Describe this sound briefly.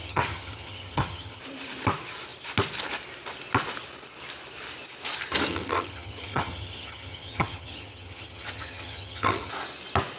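A basketball bouncing.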